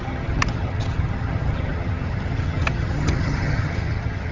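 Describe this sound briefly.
Outdoor town ambience: a steady low rumble of distant traffic, with a few faint bird chirps.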